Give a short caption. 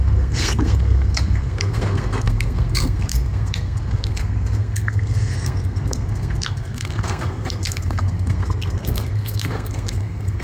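Metal spoon scooping the soft embryo and yolk out of a boiled balut (fertilized duck egg) in its shell. Many scattered sharp clicks of the spoon against the shell mix with soft, wet squishing.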